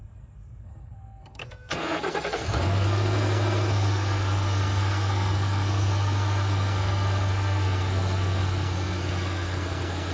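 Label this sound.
car engine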